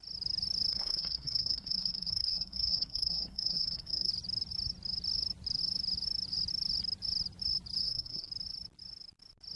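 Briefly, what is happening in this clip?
Insects trilling steadily in a fast, high-pitched pulse.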